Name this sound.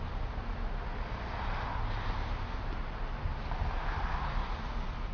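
ambient noise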